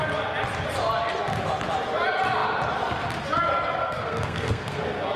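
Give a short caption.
Indoor basketball game: a ball bouncing on the gym floor, with players' voices calling out, echoing in a large hall.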